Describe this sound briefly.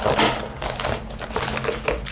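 Irregular rustling and small clicks and taps of a leather handbag being handled.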